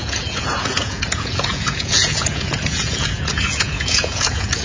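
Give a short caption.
Golden snub-nosed monkeys eating greens and fruit: a stream of small crunching and smacking clicks over a steady low rumble.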